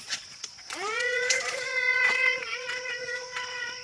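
A single long drawn-out call, about three seconds. It swoops up in pitch at the start, holds one steady note with a slight waver, and drops away at the end.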